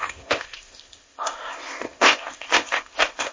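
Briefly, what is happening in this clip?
Close-miked chewing of popping flying fish roe (tobiko) and sea grapes: dense, rapid little pops and crunches between the teeth.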